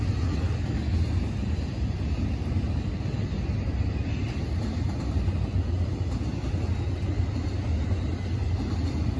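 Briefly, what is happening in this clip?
Norfolk Southern intermodal freight train passing.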